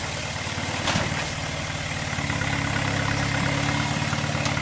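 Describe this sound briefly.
Lifted Toyota pickup's engine running at low revs as it rock-crawls, the throttle easing on and off so the sound swells and falls gently.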